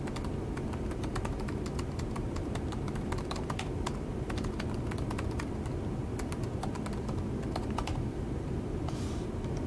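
Typing on a System76 Oryx Pro laptop keyboard: a run of quick, irregular key clicks that stops about eight seconds in.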